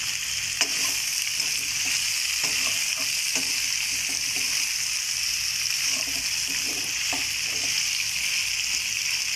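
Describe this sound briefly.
Chicken gizzards and chicken pieces frying in a pan with a steady sizzle. A wooden spatula stirs them, scraping and knocking against the pan now and then.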